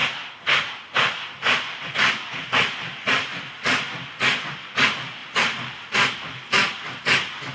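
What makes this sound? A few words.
steam locomotive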